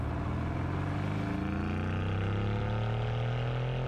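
Mercedes-AMG GT R Roadster's twin-turbocharged 4.0-litre V8 accelerating, its exhaust note climbing slowly and steadily in pitch.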